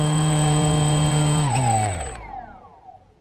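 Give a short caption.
Quadcopter drone knocked to the ground: a few sharp knocks as it hits and tumbles in the grass.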